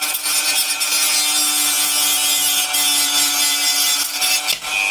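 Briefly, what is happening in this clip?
INGCO 130 W mini rotary tool (die grinder) running at medium speed with a sandpaper attachment pressed on a thin steel putty-knife blade: a steady high motor whine under the harsh rasp of abrasive on metal as the rust is sanded off.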